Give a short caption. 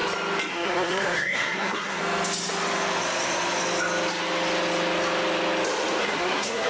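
An edge-milling machine trimming pressed steel hemispheres runs with a steady hum, with a few sharp metallic knocks and clinks.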